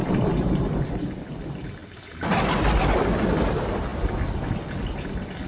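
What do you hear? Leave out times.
Rain pouring off roof tiles in a steady splashing stream.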